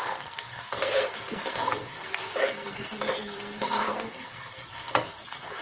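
Potato cubes and onions frying in hot oil in an aluminium kadai, sizzling steadily, while a metal spatula stirs them and scrapes and knocks against the pan every second or so, with a sharper knock near the end.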